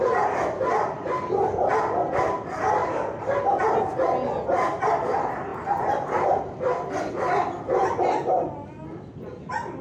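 Many shelter dogs barking at once, a continuous din of overlapping barks and yips that eases briefly near the end.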